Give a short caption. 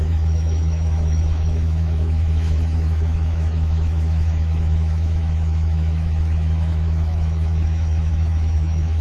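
A steady low hum or drone that does not change.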